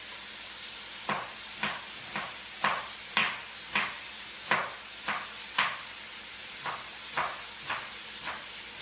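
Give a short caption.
A chef's knife chopping leafy green herbs on a cutting board.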